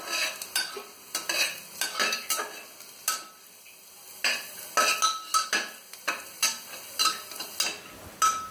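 Metal spatula stirring ginger, garlic and whole spices as they fry in butter and oil in a metal pressure cooker: repeated clinks and scrapes against the pot, each ringing briefly, with a short lull in the middle.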